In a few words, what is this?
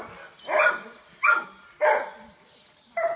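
dog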